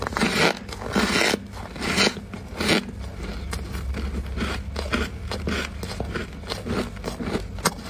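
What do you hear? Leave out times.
Freezer frost crunching as it is bitten and chewed, in irregular crisp crunches and scrapes.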